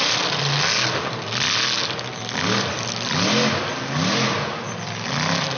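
An engine running and being revved in a series of short blips, about one a second, each rising and falling in pitch with a rush of noise.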